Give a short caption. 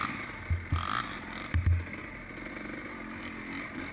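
Dirt bike engine revving up and down as the rider works the throttle, its pitch repeatedly rising and falling, with frequent irregular low thumps of wind buffeting and jolts on the helmet-mounted microphone.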